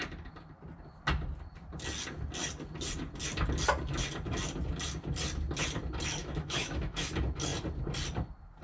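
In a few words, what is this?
ratchet wrench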